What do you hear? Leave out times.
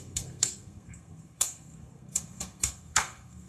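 About fifteen sharp, irregular clicks and taps of hard spiny lobster shell being handled with a knife on a wooden cutting board, over a faint low hum.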